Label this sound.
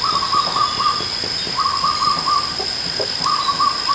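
bird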